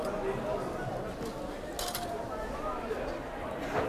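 Indistinct background voices of people talking, with a short scraping rustle about halfway through.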